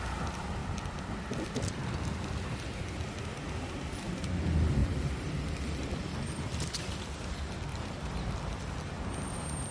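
Road traffic noise heard from a moving bicycle, with low wind rumble on the microphone. A car passes louder about four and a half seconds in, and two faint high whines come and go.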